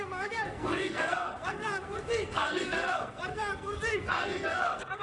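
A crowd of men chanting protest slogans in unison, loud shouted phrases repeated over and over.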